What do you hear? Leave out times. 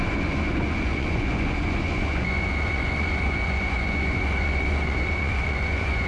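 Triumph Tiger 800 inline-triple motorcycle running steadily at road speed.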